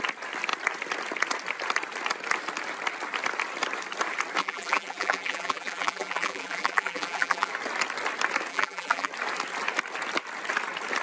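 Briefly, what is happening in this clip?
Large audience applauding: dense, steady clapping that carries on without a break.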